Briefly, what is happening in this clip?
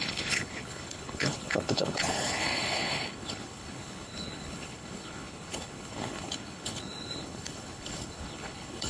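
A few sharp clicks.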